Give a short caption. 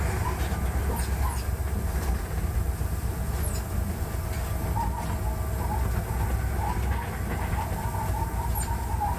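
Cab sound of an EMD GT36HCW diesel-electric locomotive under way: its two-stroke V16 diesel engine gives a steady low drone.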